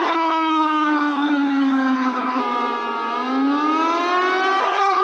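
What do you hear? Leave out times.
Tsunami warning siren wailing.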